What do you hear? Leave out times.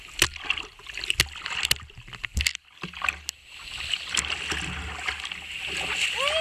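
Whitewater rushing and splashing around a kayak heard close to the water, with many sudden splashes and knocks as waves and paddle strokes hit the boat and the low-mounted camera.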